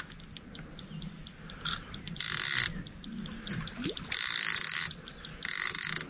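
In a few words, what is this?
fishing reel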